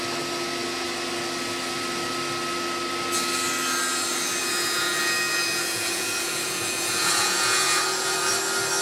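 Benchtop table saw running with a steady motor whine, then its blade ripping a birch board lengthwise from about three seconds in, the cutting noise growing louder near the end.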